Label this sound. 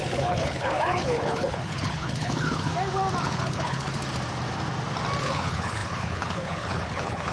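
lawn mower engines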